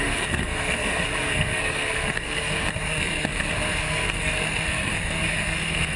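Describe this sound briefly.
Spec Racer Ford race car's engine pulling hard at speed.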